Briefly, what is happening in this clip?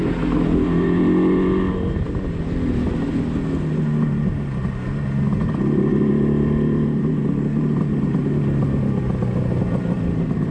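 Yamaha RD350's two-stroke parallel twin running through DG expansion chambers, heard from the rider's seat, with its revs rising and falling again and again. Wind rushes over the microphone.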